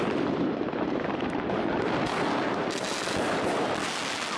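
A Rubro 'Secret Salute' 54-shot fireworks cake firing, its shots and bursts following one another in a dense, unbroken barrage. The sound turns sharper and brighter about three seconds in.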